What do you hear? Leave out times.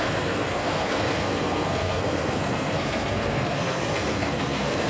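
Loaded double-stack freight cars of a CSX train rolling past close by, their steel wheels running on the rails in a steady, loud, unbroken rumble.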